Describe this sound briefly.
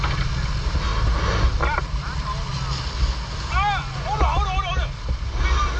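Boat under way at trolling speed: a steady low engine rumble and water rushing along the hull, with wind buffeting the microphone.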